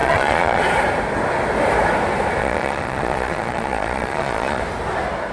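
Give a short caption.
Express train of red LHB passenger coaches running through the station at speed, about 130 km/h.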